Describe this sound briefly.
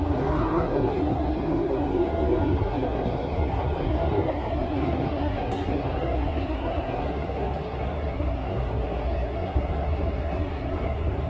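CT251 metro train running, heard from inside the car: a steady rumble of wheels and rail.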